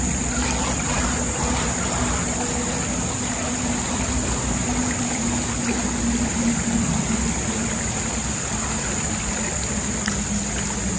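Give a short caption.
Shallow creek water running steadily over a gravel riffle.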